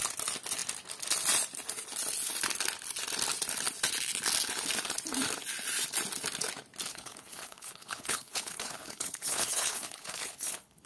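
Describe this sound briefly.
Foil blind-bag wrapper crinkling and crackling as hands tear it open, in long loud spells with short lulls between them.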